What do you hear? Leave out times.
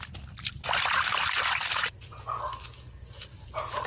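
Water sloshing and splashing in a pot as eels are washed in it by hand, in several bursts.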